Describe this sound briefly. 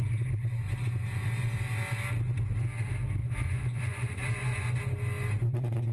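Kia Picanto race car's engine running hard under a steady, loud low drone.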